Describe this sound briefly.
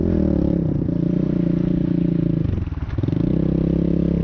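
Pit bike engine running under steady throttle while riding on a dirt road, with a rush of wind and gravel noise.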